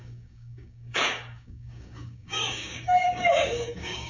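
A single sharp smack about a second in, like a hand slapping the floor or table while the chase goes on. Later, a voice makes wordless vocal sounds that fall in pitch.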